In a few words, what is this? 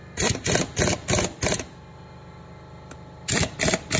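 impact wrench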